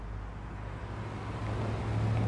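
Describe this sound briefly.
Road traffic: a vehicle driving past close by.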